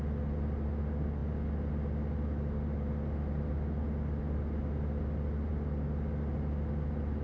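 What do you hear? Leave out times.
Airbus A319 cabin noise in flight, heard from a window seat over the wing: a steady jet engine drone and airflow hiss over a constant low hum.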